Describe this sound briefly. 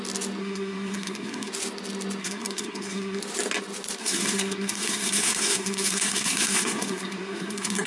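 Stiff kraft paper being handled, rustled and cut with scissors, over a steady low hum.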